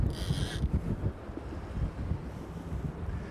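Wind buffeting the microphone over the low rumble of a boat at sea, with a short high hiss about half a second in.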